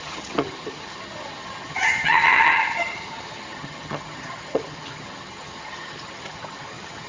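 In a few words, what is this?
rooster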